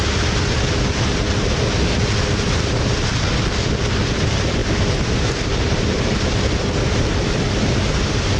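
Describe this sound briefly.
Suzuki motorcycle engine droning steadily at cruising speed, under heavy wind noise rushing over the camera microphone.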